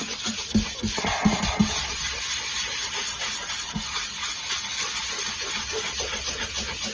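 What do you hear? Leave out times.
A small cloth pad rubbing dark dye into the bare wood of an acoustic guitar top.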